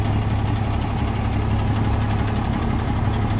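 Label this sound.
truck engine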